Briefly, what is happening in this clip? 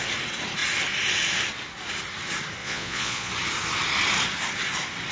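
Saites, hand-made gunpowder rockets, hissing loudly as they spray sparks.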